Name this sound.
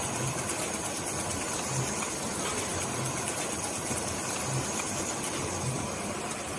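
whisking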